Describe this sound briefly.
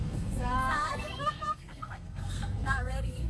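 Several women's voices chattering and laughing inside a moving minibus, over the low drone of the van's engine.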